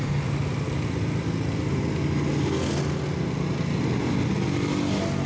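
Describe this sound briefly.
Motorcycle and vehicle engines running steadily in slow road traffic.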